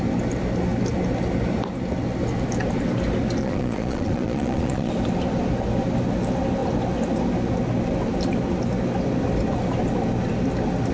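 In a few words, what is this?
background noise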